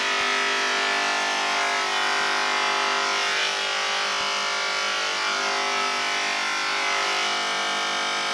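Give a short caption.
Corded electric hair clippers buzzing steadily, their hum shifting slightly in tone now and then as the blades cut through hair.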